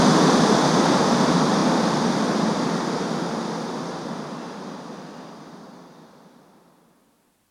대한민국 서울특별시 서초구 서초4동 서초중앙로28길 10 - Summer, Amaemi Cicada(Meimuna opalifera), Apartment Park
Amaemi Cicada(Meimuna Opalifera) making its distinctive noise at Apartment Park.
6 August 2019